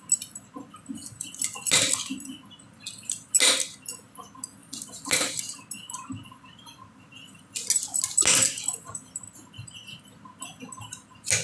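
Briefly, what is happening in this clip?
Kitchen knife slicing bitter gourd into long thin strips on a bare stone countertop.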